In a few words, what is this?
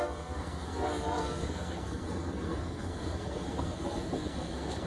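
train horn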